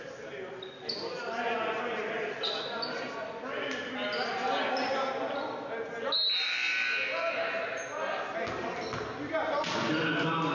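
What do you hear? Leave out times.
A basketball bouncing on a hardwood gym floor during a game, with players' and onlookers' voices carrying through the gym and a couple of brief high-pitched squeaks or calls.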